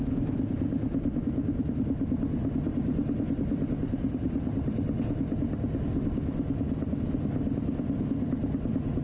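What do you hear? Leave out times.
Bulldozer's diesel engine running steadily, heard close up from the operator's seat as the machine works.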